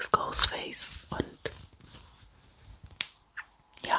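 A man whispering close to the microphone in short breathy phrases, with pauses.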